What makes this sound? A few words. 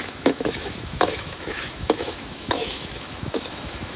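wok stirring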